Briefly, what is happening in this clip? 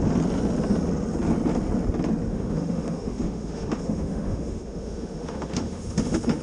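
Gravity luge cart rolling fast down the track, its wheels giving a steady low rumble on the track surface.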